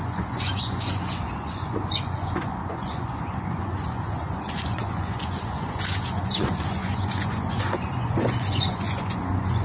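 Cloth rubbing on a car's hood as it is wiped down by hand, with short, sharp squeaks and clicks scattered through, a few louder ones a little past the middle, over a low steady hum.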